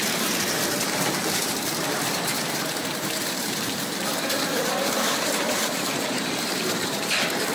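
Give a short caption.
Packaging machinery running: a steady mechanical hiss and clatter.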